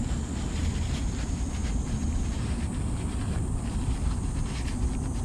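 Paper towel rustling and crinkling as metal drain plugs are wiped clean, over a steady low rumble.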